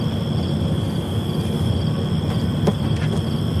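Night insects chirping: a steady high trill with short pulsed chirps repeating about twice a second, over a low steady rumble, with a couple of faint clicks near the end.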